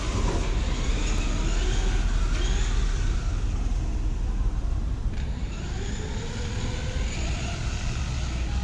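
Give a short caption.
Electric motor of a Remo Hobby Dinosaurs Master 5 RC monster truck whining, rising and falling in pitch as the truck speeds up and slows down on concrete, over a steady low rumble.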